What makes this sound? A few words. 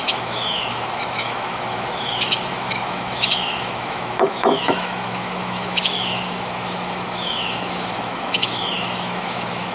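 wood rubbing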